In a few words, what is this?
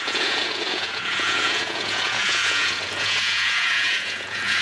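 peanuts pouring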